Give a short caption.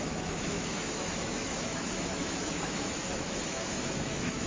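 Steady, even rush of a waterfall and its river running high in flood.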